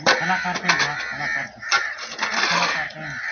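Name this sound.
birds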